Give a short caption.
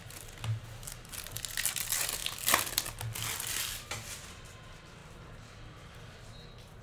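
Foil trading-card pack wrapper crinkling and tearing as it is opened.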